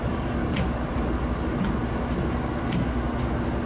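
Steady low background hum with a faint constant tone, broken by two brief clicks, one about a second in and another about three seconds in.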